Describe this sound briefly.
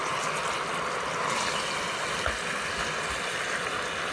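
Char siu pork sizzling in bubbling sauce in a rice cooker's non-stick inner pot, a steady hiss, with a few sharp clicks of wooden chopsticks against the pot.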